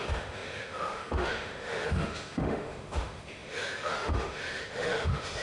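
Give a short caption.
A man doing burpees on a tiled floor: repeated dull thuds of hands and feet landing, irregularly spaced, with hard breathing between them.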